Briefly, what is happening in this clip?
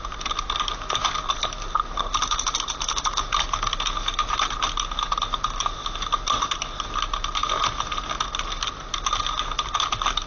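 Typing on a computer keyboard: a fast, irregular run of faint key clicks, broken by a few sharper single key strikes, over a faint steady hum.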